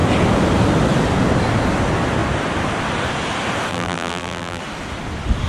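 Ocean surf breaking and washing onto a sandy beach: a steady rush that eases a little toward the end, with wind buffeting the microphone near the end.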